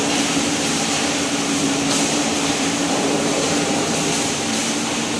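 Fly ash brick-making plant running: belt conveyor and electric motors, a steady low hum under a constant rushing noise.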